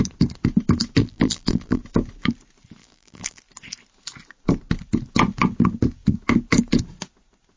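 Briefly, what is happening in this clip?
A plastic spoon stirs and scrapes slime over lumps of dry ice in a glass bowl, making bursts of quick clicking, tapping and squelching with short pauses between them.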